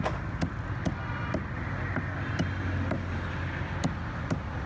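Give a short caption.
Heavy knife chopping fish on a wooden chopping block.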